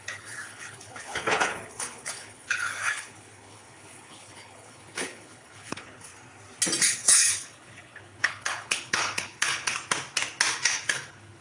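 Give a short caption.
Kitchen clatter of cookware and utensils during roti making: scattered sharp knocks and clinks.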